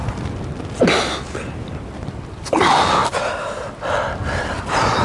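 A rock climber's hard grunts of effort, two of them, about a second and about three seconds in. Each starts suddenly as a breathy cry and drops in pitch.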